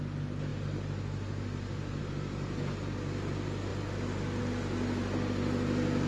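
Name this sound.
diesel engine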